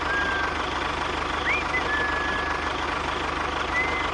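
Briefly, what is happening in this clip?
Tractor engine running steadily with an even, fast chug, with short high chirps now and then over it.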